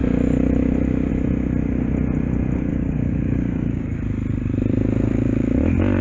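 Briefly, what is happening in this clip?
Honda dirt bike's single-cylinder four-stroke engine running while riding.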